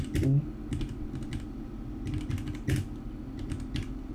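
Typing on a computer keyboard: irregular key clicks, a few a second, over a steady low hum.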